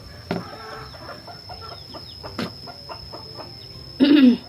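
Chickens clucking, with one louder, falling call near the end, over a steady high-pitched whine.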